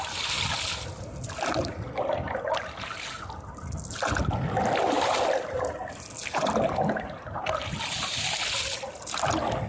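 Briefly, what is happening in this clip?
Single-blade paddle stroking through lake water beside a paddleboard.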